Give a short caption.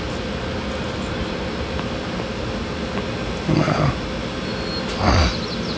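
Steady room hum.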